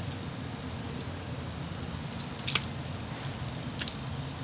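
Asian bullfrog snapping at and gulping live mealworms: a few sharp, wet clicks, the loudest about two and a half seconds in, over a steady low rumble.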